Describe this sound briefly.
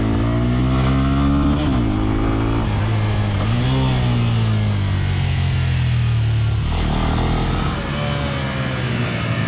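Bajaj Pulsar N125's 125cc single-cylinder engine being ridden hard around a tight track, its note rising and falling again and again as the bike accelerates and the revs drop.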